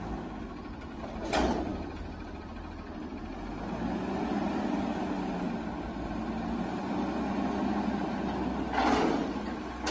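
Heil front-loader garbage truck's engine running and revving up to drive the hydraulic arms as they lift a commercial dumpster overhead. There are two sharp metal clanks, about a second in and a louder one near the end, as the dumpster shifts on the forks.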